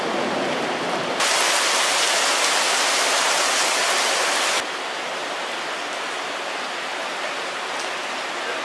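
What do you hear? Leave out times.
Steady rain falling during a thunderstorm.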